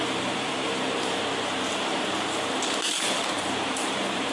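Hands handling a laptop's LCD panel and display lid: one short rustling scrape about three seconds in and a fainter one near the end, over a steady background hum.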